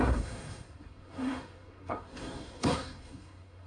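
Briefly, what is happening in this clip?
Knocks and clunks of RV furniture being handled: a sliding L-shaped table and its chairs being set in place.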